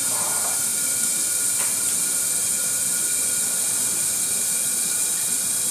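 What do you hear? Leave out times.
Vegetables frying in oil in an aluminium kadhai, a steady sizzle muffled under the lid.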